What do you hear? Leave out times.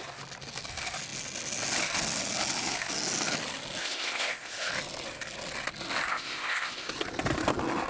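Skateboard wheels rolling over rough asphalt.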